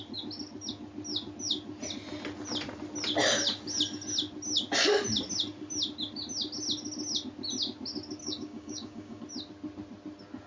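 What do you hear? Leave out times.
Domestic chicks peeping.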